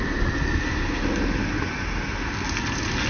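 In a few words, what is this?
wind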